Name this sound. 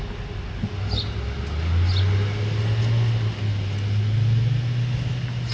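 mower height lever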